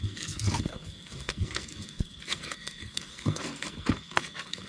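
A fork cutting into a campfire-baked potato, with scattered light clicks and scrapes of metal on a stoneware plate. A steady high insect drone continues behind it.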